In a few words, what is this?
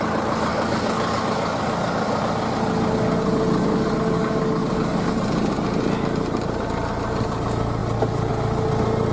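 tractor engine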